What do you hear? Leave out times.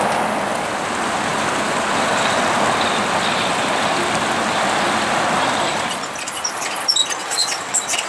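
A drift boat on its trailer backed down a launch into the river.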